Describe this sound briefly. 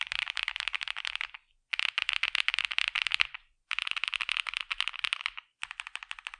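Fast typing on a LuminKey75v2 aluminium mechanical keyboard: four bursts of rapid, dense key clicks with short pauses between. The board is packed with PE, plate and case foam, which gives its typing a generic sound.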